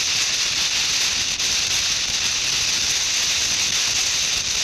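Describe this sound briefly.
Loud, steady rushing hiss of wind on the microphone of a camera mounted on a moving motorcycle, with no clear engine note coming through.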